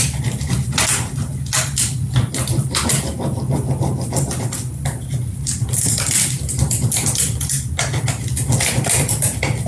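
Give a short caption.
Plastic backing sheet of a rub-on transfer crinkling and a small stick scratching over it as the transfer is burnished onto a painted plastic egg, in irregular sharp crackles and scratches. A low steady hum runs underneath.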